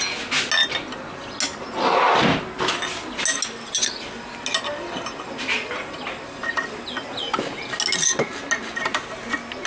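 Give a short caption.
Steel spanner clinking and ticking against the exhaust manifold nuts and studs of an Isuzu 4JB1 diesel cylinder head as the nuts are fitted and tightened. The clicks come irregularly.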